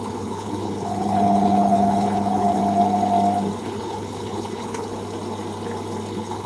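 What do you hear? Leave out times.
Beko WMP511 front-loading washing machine moving water between the main wash and the first low-level rinse.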